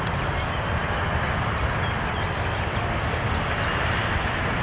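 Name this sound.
traffic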